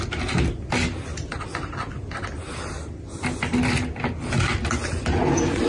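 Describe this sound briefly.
Under-bed storage drawer sliding along its runners, with several sharp knocks as the drawer bumps and a small key is worked in its lock.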